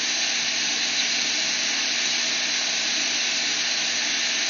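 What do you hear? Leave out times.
Hot air rework station blowing steadily onto a MacBook Air's SMC chip: a faint, even hiss of air while the factory solder under the chip is heated to free it from the logic board.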